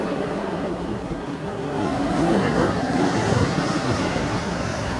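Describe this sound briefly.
Ocean waves breaking and washing against the boulders of a rock jetty.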